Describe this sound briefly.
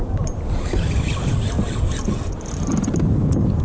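Sit-on-top kayak being paddled on the sea: water swishing in a few surges with the paddle strokes, and several sharp knocks.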